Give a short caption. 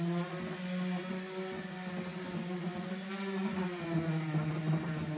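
Electric random orbital sander running while sanding the bare wooden seat of a barstool, a steady hum whose pitch dips and recovers several times as the sander is pushed across the wood.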